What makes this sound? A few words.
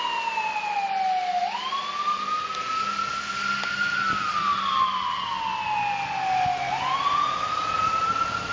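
ambulance siren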